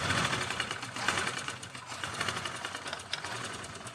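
Domestic sewing machine driven by an add-on electric motor, stitching rapidly in a fast, even run of needle strokes while elastic is sewn onto a waistband. It stops near the end.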